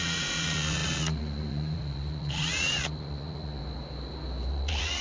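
Cordless drill boring into a pine 2x4, its motor whining in three bursts with pauses between: a second-long run at the start, a short one about halfway, and another starting near the end.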